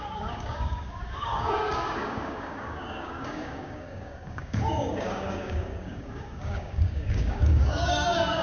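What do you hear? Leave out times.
Badminton rally in a large, echoing gym: sharp smacks of rackets hitting the shuttlecock and thuds of feet on the hardwood floor, under players' voices.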